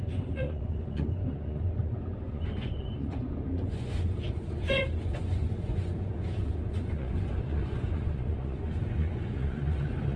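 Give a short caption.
Bus engine and road noise heard from inside the cabin.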